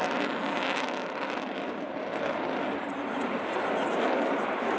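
Steady jet noise from the Avro Vulcan's four Rolls-Royce Olympus turbojets as the delta-wing bomber flies past in a banked turn.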